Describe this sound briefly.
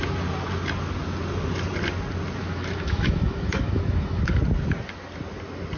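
Key clicking and rattling in the locking fuel filler cap of a Suzuki GSR600 tank as the cap is unlocked and worked open: a string of sharp metal clicks over a steady low background rumble.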